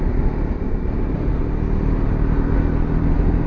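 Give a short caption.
Triumph Scrambler 400 X's single-cylinder engine running at highway cruising speed, under heavy wind rush over the microphone and tyre noise.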